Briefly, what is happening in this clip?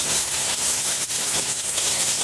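Heavy rain pouring steadily onto a concrete slab and into puddled water on the ground, a dense even hiss of many drops splashing.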